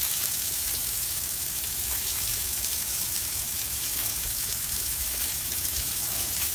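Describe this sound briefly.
Garden hose spraying water onto a horse's chest and legs and splashing on the wash-rack floor, a steady hiss of spray.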